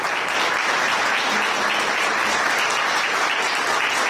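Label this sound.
applause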